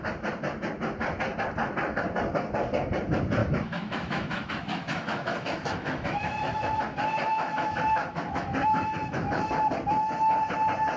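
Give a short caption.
GWR Castle class four-cylinder 4-6-0 steam locomotive Nunney Castle working hard on a climb, its exhaust beating in a fast, even rhythm.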